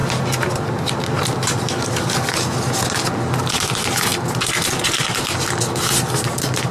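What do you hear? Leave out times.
Photocards being slid into a binder's plastic pocket sleeves.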